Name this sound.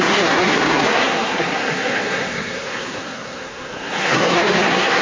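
ocean waves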